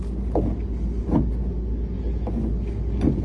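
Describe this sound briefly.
Scattered light clicks and knocks of hard plastic as the push handle of a Step2 Whisper Ride Cruiser ride-on toy is wiggled against its molded plastic body, trying to line up the bolt hole.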